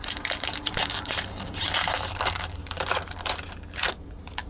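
Crinkling of a trading-card pack's shiny wrapper, handled and torn open in irregular crackles, with a sharp tap about a second in.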